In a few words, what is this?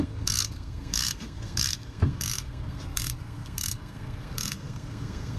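fishing reel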